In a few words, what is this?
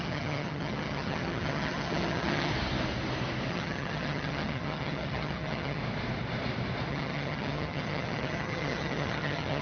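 freight train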